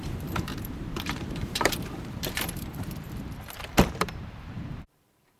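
A set of keys jangling and clicking over a steady low rumble on the microphone, with one sharp knock about three and a half seconds in; the sound cuts off suddenly near the end.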